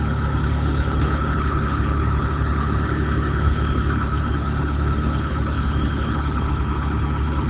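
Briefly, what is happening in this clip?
Kubota DC70 Plus combine harvester's diesel engine running steadily at idle, an even low hum with no change in speed.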